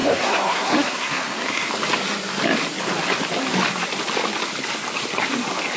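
Pigs grunting now and then at irregular intervals while they root in the mud.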